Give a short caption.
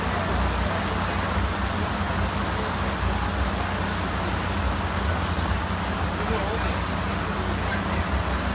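Heavy rain pouring down, a steady dense hiss of rain falling on tent canopies and wet pavement, with a steady low hum underneath.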